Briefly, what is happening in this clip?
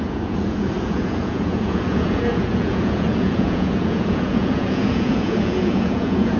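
Korail Line 1 electric train pulling into the platform, getting louder as it brakes.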